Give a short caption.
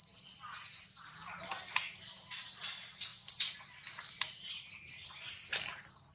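Steady, high-pitched insect chorus trilling in rapid pulses, with scattered short rustles and clicks and a few faint chirps.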